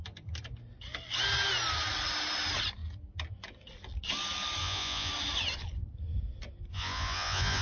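Cordless drill run in three short bursts on a Solera power awning motor's gearbox, its whine shifting in pitch as it loads, with sharp clicks between the runs.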